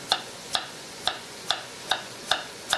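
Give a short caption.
Knife chopping carrots on a wooden cutting board.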